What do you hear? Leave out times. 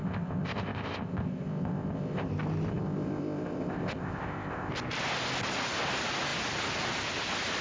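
Yamaha YBR 125's single-cylinder four-stroke engine pulling under way.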